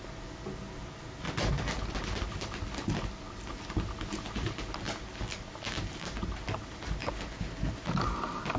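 Irregular soft taps, knocks and scuffles of a puppy playing with rubber toy balls on carpet: paws scrabbling and the balls bumping and being mouthed. A short higher-pitched sound comes near the end.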